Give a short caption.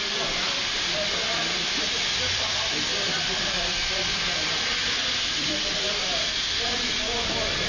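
Milwaukee handheld paddle mixer running steadily at speed, a loud even motor whine and hiss as it stirs traffic-coating material in a pail.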